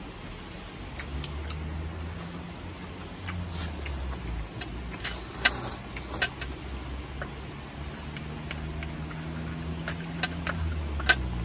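A folding knife clicking and scraping against a metal tray and lobster shell as a cooked lobster is cut, with sharp metallic clicks now and then, the loudest about halfway through and near the end. A steady low engine hum runs underneath, dipping in pitch near the end.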